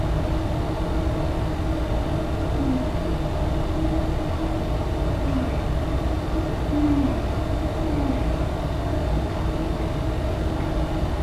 Sound effects > Human sounds and actions
sex noises
moan, orgasm, sex